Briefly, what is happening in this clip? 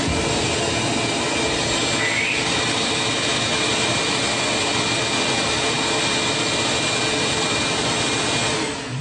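Ridgid 10-gallon stainless steel wet/dry shop vac running steadily while its hose tool sucks along carpeted stair treads, with a few light knocks of the tool on the steps.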